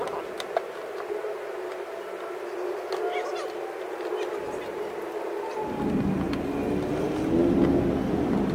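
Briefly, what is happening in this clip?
Sharp plastic clicks and handling noise from the clips and cover of a Vespa GTS headlight assembly being worked loose.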